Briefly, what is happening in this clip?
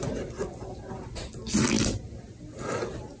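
Noise putty being pressed back into its plastic tub, forcing air out.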